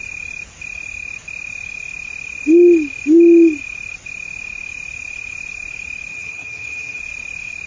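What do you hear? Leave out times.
Crickets trilling steadily, a continuous high-pitched tone with brief breaks.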